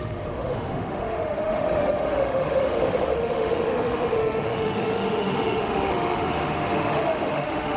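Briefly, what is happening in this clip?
Alstom Metropolis metro train running under a steady rumble.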